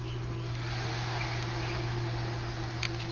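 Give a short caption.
Steady low buzzing of a bumblebee colony in its hive box.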